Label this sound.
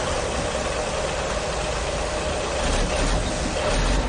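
truck engine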